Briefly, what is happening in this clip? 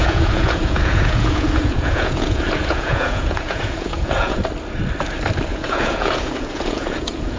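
Mountain bike riding fast down a dirt trail.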